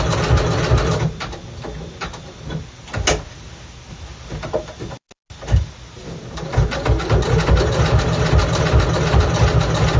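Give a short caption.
Sewing machine stitching an appliqué letter onto a towel, running in stop-start runs: a short burst, a longer run.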